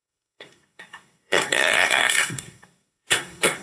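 Raspberry-like mouth noise blown right into a microphone: one long rasp starting about one and a half seconds in and lasting about a second, then three short ones near the end, with a low hum under each.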